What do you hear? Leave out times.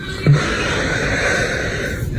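A man's audible breathing.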